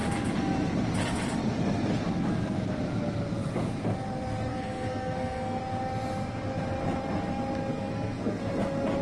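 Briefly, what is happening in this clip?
Bombardier Flexity 2 tram running along its track, heard from inside the car: a continuous rumble of wheels on rail under a steady electric whine.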